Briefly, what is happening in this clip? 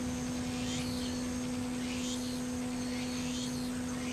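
Outdoor insect chorus.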